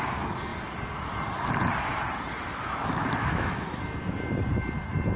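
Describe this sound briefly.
Norfolk Southern freight locomotive's multi-chime horn sounding for a grade crossing.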